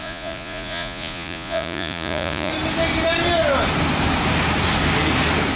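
A crowd of people calling out, faint and distant at first, then swelling into a louder, steady mass of voices over the last few seconds.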